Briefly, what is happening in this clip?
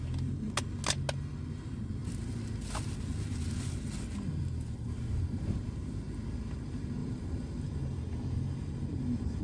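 Road vehicle engines running in slow traffic.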